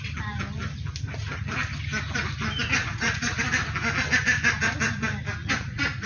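Birds calling in a rapid, continuous chatter that builds up about two and a half seconds in and is loudest near the middle, over a low steady hum.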